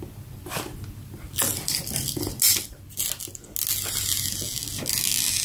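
Clear plastic protective film being peeled off a new smartphone's screen: crinkling crackles, a sharp snap about two and a half seconds in, then a steady peeling rasp over the last two seconds.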